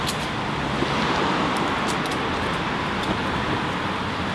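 Steady street traffic noise: a continuous rush of cars on the road alongside, with a few faint sharp ticks.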